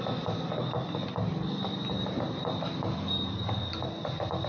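Wooden rolling pin rolling out dough on a round wooden chapati board: irregular light clicks and knocks, about two or three a second, as the pin and board shift under the strokes.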